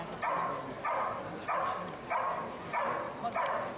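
Belgian Malinois barking steadily and rhythmically, about one and a half barks a second, at a helper standing in a hide. This is the hold-and-bark of a protection trial: the dog has cornered the helper and keeps him there by barking, without biting.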